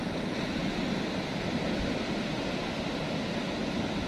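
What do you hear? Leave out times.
Steady sea surf: waves breaking and washing up a sandy beach in an even, continuous rush.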